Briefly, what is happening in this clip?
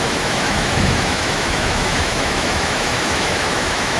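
Heavy rain falling steadily, an even unbroken hiss of downpour.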